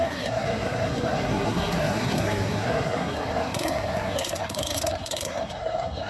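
A 1/16-scale RC excavator's small electric motors and gearboxes whirring as the boom and bucket move, with a hum that pulses about twice a second and a few short clicks near the end.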